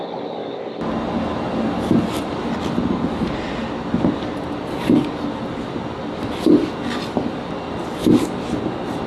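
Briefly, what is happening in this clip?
Chef's knife cutting peeled potatoes into chunks on a cutting board.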